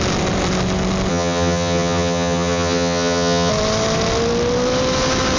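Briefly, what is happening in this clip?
Sport motorcycle engine heard from an onboard camera at racing speed, its pitch rising and falling slowly through the corners, under loud, steady wind and road noise.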